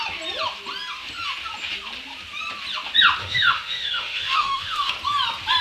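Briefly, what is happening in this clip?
A litter of young puppies whimpering and yipping: many short, high calls that rise and fall, several puppies at once.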